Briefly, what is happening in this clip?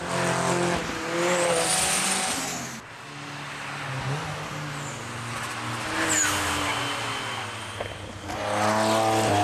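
Several cars passing one after another on a racing circuit, engines rising and falling in pitch as they accelerate and change gear through the corners.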